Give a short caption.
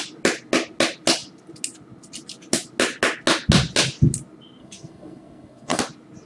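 Hands handling a trading-card pack: scattered soft clicks and rustles.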